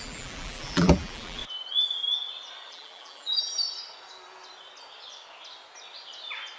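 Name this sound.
tube handling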